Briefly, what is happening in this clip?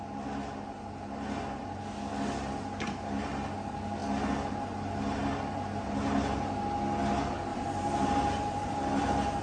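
Plastic extrusion machine running: a steady mechanical hum and rumble from its motor and drive.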